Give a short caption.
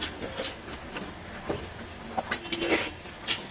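Eating by hand from steel bowls of pakhala (watered rice) and small fish curry: faint, irregular clicks and soft wet squelches as fingers work the rice and pick at the fish, with quiet chewing.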